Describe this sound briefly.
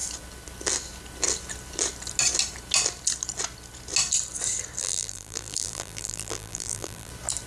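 Close-up mukbang eating sounds: wet chewing and crunching of mouthfuls of fried rice with jengkol and raw green chillies, with frequent sharp clicks of a metal spoon against a ceramic plate.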